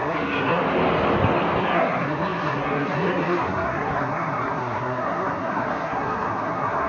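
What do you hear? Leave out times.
Steady outdoor background rumble and hiss.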